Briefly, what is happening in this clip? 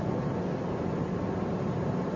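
Cabin sound of a 2012 Ford Fiesta driving at a steady speed: an even engine hum under tyre and road noise, with a few faint ticks.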